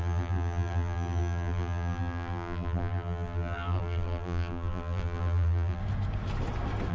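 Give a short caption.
Caterpillar D10T bulldozer's V12 diesel engine working under load, heard from inside the cab: a steady low drone that sags briefly a few times as the load changes.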